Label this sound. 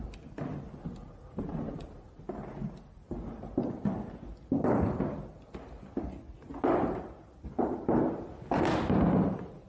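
footsteps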